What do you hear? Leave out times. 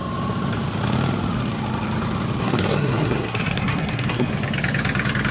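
Motorcycle engine running steadily at low speed, near idle, during slow-speed riding.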